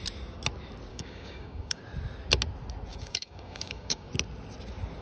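Steel combination wrenches clicking and clinking on the locknut of a clutch master cylinder pushrod as the nut is tightened against the clevis: scattered sharp metallic clicks, several a second at times.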